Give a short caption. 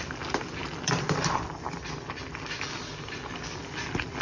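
Metal spoon clinking and scraping against the side of a metal cooking pot while a thick vegetable curry is stirred.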